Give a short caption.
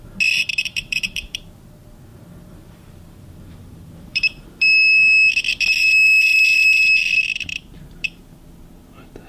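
Handheld RF bug detector sounding off through its speaker.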